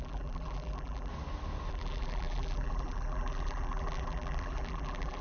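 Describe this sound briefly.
Steady road and traffic noise from a car driving in traffic.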